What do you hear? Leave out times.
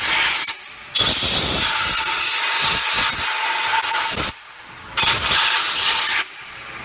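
Compressed air hissing from an air blow gun blowing out an open rear differential housing, in several blasts of varying length.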